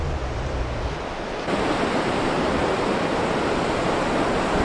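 Ocean surf washing onto a beach, a steady hiss of breaking waves. It gets louder about one and a half seconds in.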